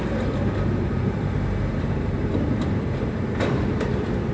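Kubota mini excavator's diesel engine running steadily, with a few sharp knocks from the working bucket and arm, the loudest about three and a half seconds in.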